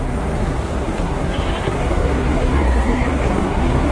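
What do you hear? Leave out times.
Wind blowing through tall grass: a steady hiss with an uneven low rumble of wind on the microphone, slowly growing louder. Faint, short, high chirps come and go through it.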